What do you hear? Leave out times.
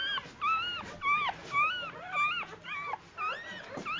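A day-old miniature pinscher puppy crying.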